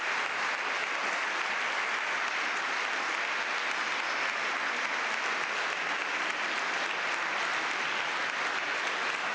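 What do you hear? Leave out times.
Audience applauding steadily, a dense, even clapping that goes on without a break.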